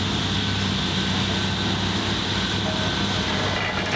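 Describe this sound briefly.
Steady drone of heavy diesel demolition machinery: a Komatsu PC350 excavator working alongside an engine-driven water-spray dust cannon, with a steady high hiss over the engine note. Three brief knocks.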